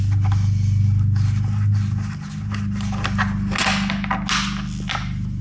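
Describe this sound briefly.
Metal clicks and scrapes of a 5 mm hex key working a fender bolt loose, with a few sharp clicks spread through. A steady low hum runs underneath.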